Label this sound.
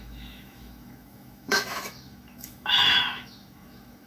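soda can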